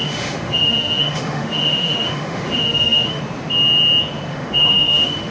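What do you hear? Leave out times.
Door-closing warning beeper on an electric commuter train.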